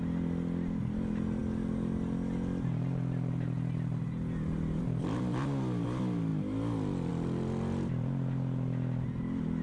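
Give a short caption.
Single-cylinder engine of a 2021 Boom Vader Grom-clone minibike, fitted with a 141 cc big-bore kit and Nibbi carburettor, running under way. Its pitch climbs and drops several times as the throttle is opened and closed.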